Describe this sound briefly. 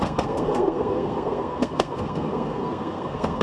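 Steel wheels of a 760 mm narrow gauge coach rolling at speed over jointed track.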